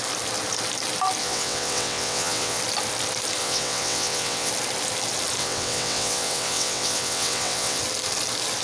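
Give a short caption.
Pork steak and garlic frying in melted butter in a nonstick pan: a steady sizzle, with a few light knocks.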